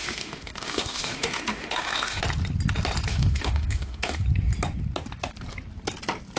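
Thin shale slabs clinking and cracking in irregular sharp taps, as a hammer splits shale and loose pieces knock together. A low rumble runs through the middle.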